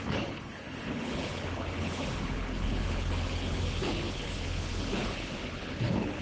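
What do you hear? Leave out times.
Toyokoki hydraulic press brake running a bending stroke.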